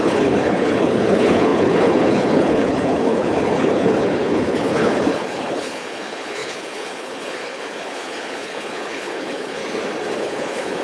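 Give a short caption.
Tank cars of a freight oil train rolling past: steel wheels rumbling on the rails with a clickety-clack of wheelsets over the rail joints.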